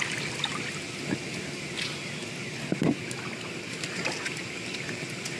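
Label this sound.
outdoor ambience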